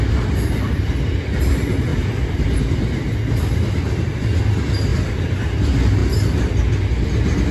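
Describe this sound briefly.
Loaded container flat wagons of a freight train rolling past: a steady rumble of steel wheels on rail, with occasional sharp clicks scattered through it.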